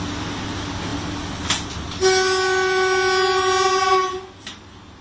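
Class 7E locomotive's horn heard from inside the cab: one steady single-note blast of about two seconds, starting a little over one and a half seconds in and cutting off sharply. A steady background hum runs under it, with a short click just before and just after the blast.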